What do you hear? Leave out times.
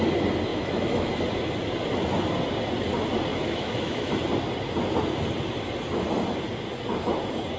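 Stockholm metro train pulling into an underground station and braking to a stop, with steady high whining tones over the rumble of the cars.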